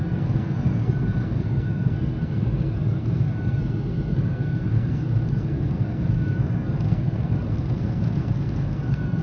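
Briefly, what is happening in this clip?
Cabin noise of a Boeing 737-800 climbing after takeoff: its CFM56 turbofan engines running steadily at climb power, heard through the fuselage beside the wing as a loud, even low rumble with a thin steady whine on top.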